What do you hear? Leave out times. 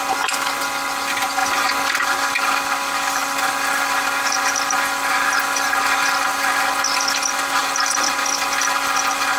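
A steady machine hum made of several fixed tones, with a few scattered sharp clicks.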